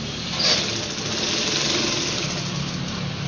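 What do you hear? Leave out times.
Industrial corner sewing machine running steadily, stitching binding tape onto the edge of a spring-bed mattress.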